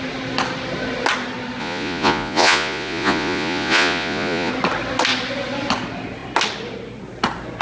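Sharp single hand claps keeping a loose beat, about fourteen in all, roughly one every two-thirds of a second, with a faint low hum underneath.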